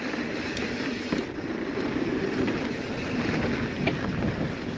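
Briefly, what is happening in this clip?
Mountain bike descending a trail at speed, heard from a handlebar-mounted camera: wind rushing over the microphone and tyres rolling over dirt and wooden northshore planks, with a few sharp knocks as the bike hits bumps.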